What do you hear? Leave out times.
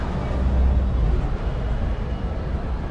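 City street ambience while walking.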